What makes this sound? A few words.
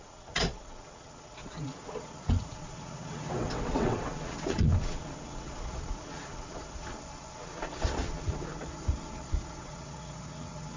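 rifle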